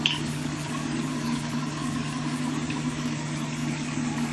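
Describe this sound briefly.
A steady low mechanical hum.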